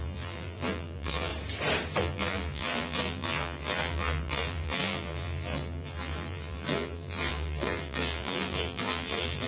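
A soaked, heavy blanket being scrubbed and pressed by hand on a tiled floor: irregular wet slaps and squelches, about two to three a second.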